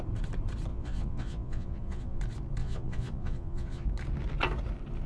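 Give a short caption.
A deck of round cardboard tea leaf oracle cards being shuffled by hand, the cards riffling and clicking against each other in a quick patter.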